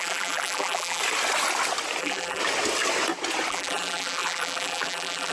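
Steady rushing of creek water, with one sharp knock about three seconds in.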